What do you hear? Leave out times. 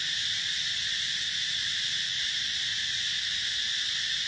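A loud, steady chorus of insects: an unbroken high-pitched drone that neither rises nor falls.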